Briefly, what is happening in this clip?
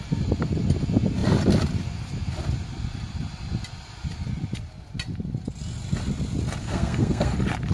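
Steel bar jabbed repeatedly into the concrete top of a block wall, chipping it away with irregular sharp knocks and crunches over a constant low rumble.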